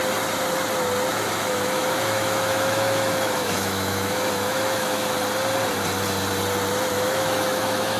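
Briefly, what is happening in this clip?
Diesel engine of heavy earth-moving machinery running steadily under work, with a high whine that wavers slightly in pitch.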